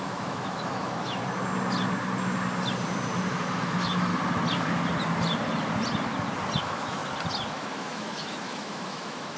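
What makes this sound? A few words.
chicks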